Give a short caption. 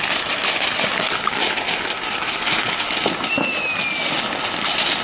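Ground fountain firework spraying sparks with a steady crackling hiss.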